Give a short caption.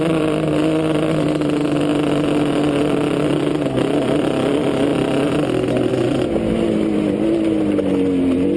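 Yamaha Banshee ATV's twin-cylinder two-stroke engine under way.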